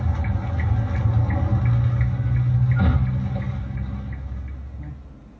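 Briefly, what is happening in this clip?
Dashcam recording from inside a car.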